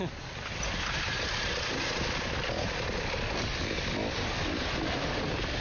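Enduro dirt bike running as it rides down a rough forest trail, heard from the rider's helmet camera with wind and ground rumble mixed in; it gets louder about half a second in. A brief voice sound near the start.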